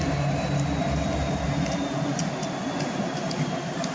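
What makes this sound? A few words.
freight train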